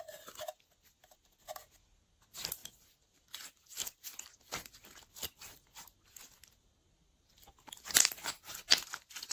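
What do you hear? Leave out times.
Green slime pulled from its tub and stretched and squeezed by hand: a run of sticky crackles, pops and squelches, coming in clusters.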